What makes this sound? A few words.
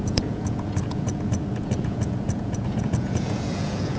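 mouse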